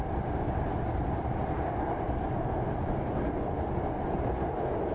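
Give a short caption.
Hankyu 6300 series electric train (Kyo-train) running at speed, heard from inside a passenger car: a steady rumble of wheels on rail and running gear, with a steady whine over it.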